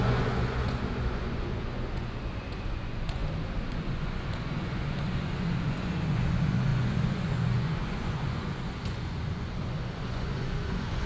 Ln., Jieshou Rd., Taoyuan Dist. - Under the fast road
Under the fast road, Cicadas, Basketball court, skateboard, Dog sounds, Traffic sound